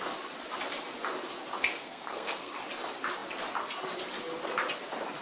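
Footsteps of a crowd of walkers on a tiled floor, irregular hard-soled taps several a second, one louder tap about two seconds in.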